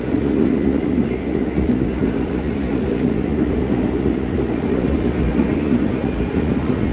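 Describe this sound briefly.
R44 subway car of the Staten Island Railway running steadily along the line, heard from on board: a continuous low rumble of wheels on rail with a faint steady high whine above it.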